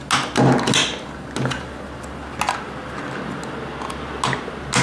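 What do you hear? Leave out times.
Sharp, irregular clicks and taps of Lego plastic parts as wheels are pushed onto the axles of a Lego Speed Champions Corvette model and the car is handled.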